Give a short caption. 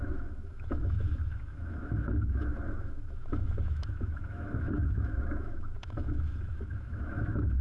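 Single scull rowed at a steady pace.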